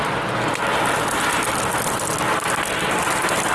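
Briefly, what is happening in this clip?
A painted canvas burning.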